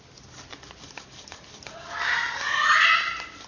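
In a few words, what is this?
parrot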